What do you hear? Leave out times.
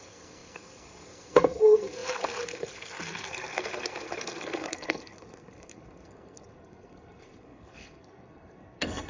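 Blended red chile sauce poured into a hot pot of sautéed onions.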